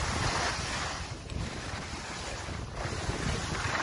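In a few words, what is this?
skis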